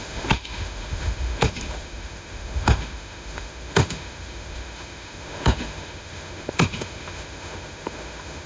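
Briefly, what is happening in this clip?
Hults Bruk 24-inch axe chopping into the trunk of a standing sapling about five inches thick.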